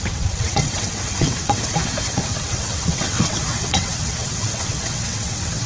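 Light clicks and taps from a split bamboo skewer and raw meat being handled, scattered over a steady outdoor hiss; the sharpest click comes about four seconds in.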